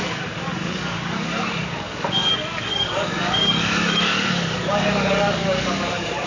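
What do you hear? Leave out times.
Indistinct talking over a steady low rumble.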